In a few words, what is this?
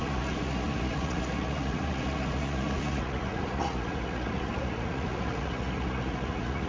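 boat engine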